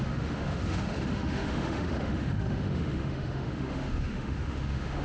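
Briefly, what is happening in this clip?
Beach ambience.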